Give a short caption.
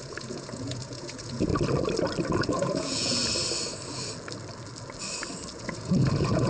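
Scuba diver breathing through a regulator underwater.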